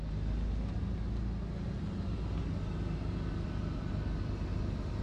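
BMW E36 3 Series sedan engine running steadily at low revs, a continuous low hum as the car rolls slowly on concrete.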